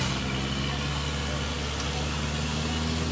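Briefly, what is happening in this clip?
Suzuki Jimny's engine running hard under load as the 4x4 pushes through deep mud.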